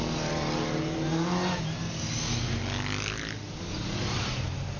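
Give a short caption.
A column of motorcycles riding past one after another, their engines running and revving, with the pitch rising and falling as each bike goes by.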